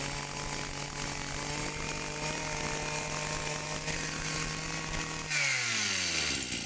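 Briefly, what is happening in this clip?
Echo 26cc two-stroke brush cutter engine running rough at idle.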